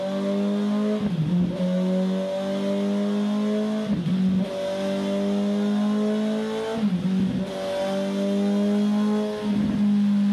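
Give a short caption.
Suzuki GSX-S 750 inline-four engine running under load through a Scorpion Serket Taper slip-on exhaust.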